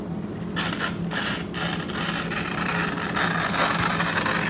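A sharp M390 steel blade of a Lion Steel slipjoint knife slicing through a sheet of paper: a soft, hissing scrape. It comes as a few short strokes starting about a second in, then a steadier continuous slice from about two seconds in.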